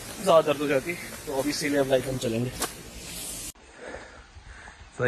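A man's voice talking over a steady background hiss. About three and a half seconds in, the sound cuts abruptly to a quieter, cleaner recording, and near the end he starts speaking again.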